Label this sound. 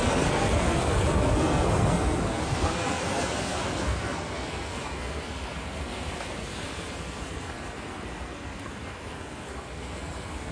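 ocean waves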